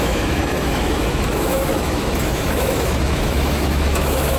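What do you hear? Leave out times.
Automatic wire cutting and stripping machine running.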